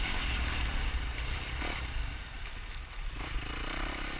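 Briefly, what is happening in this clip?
Yamaha 450 single-cylinder four-stroke dirt bike engine revving up and down as it is ridden over rough trail, with sharp knocks and clatter from the bike striking obstacles.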